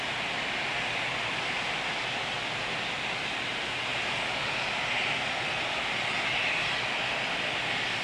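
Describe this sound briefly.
Distant roar of the Atlas V rocket climbing away after liftoff.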